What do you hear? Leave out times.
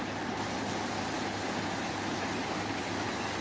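Railway ballast-cleaning machine running steadily, its engine and conveyors working as dug-out soil and ballast stones pour off the conveyor.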